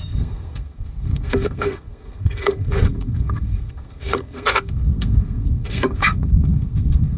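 A broad-bladed kitchen knife chopping zucchini on a plastic cutting board: a string of sharp knocks of the blade meeting the board, many in quick pairs, over a steady low rumble.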